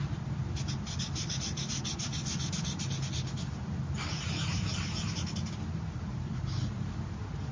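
Black felt-tip marker drawn over paper: a run of quick back-and-forth scratchy strokes for about three seconds, then a longer smoother stroke, then a few fainter strokes near the end. A steady low hum lies underneath.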